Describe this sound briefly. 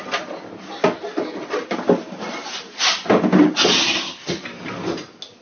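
Handling noise from a steel 2-ton hydraulic trolley jack and its plastic carrying case being moved and set down on a table: irregular knocks, clicks and scrapes.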